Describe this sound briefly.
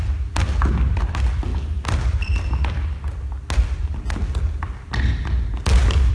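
Small balls bouncing on a hardwood sports-hall floor and being tapped with the feet in a bounce-juggling drill. Two players' irregular, overlapping thuds go on throughout.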